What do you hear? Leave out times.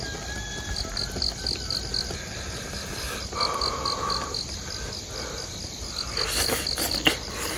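Insects chirping steadily in a fast, even pulse, with a few short, louder noises now and then.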